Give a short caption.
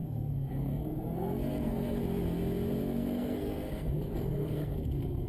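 Subaru WRX (2009) turbocharged flat-four engine heard from inside the cabin under hard driving on a race track, revs climbing through the gears and dropping back at each shift and under braking, several times over.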